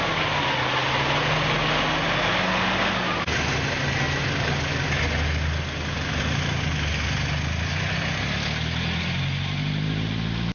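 Engines of a truck and a van running with a steady low drone. The sound changes abruptly about three seconds in and again near the end.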